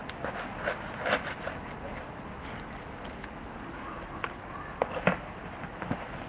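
Crusty baguette crust crackling and cracking as it is cut with a knife and broken apart by hand, in scattered short crisp cracks: a cluster about half a second in and another past the middle, over a steady background hiss.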